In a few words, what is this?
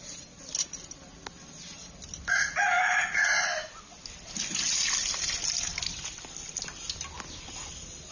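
rooster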